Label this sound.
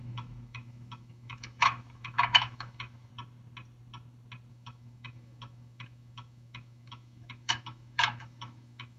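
turn signal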